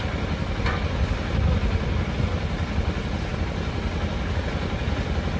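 Concrete mixer's engine running steadily, with a faint clink about half a second in.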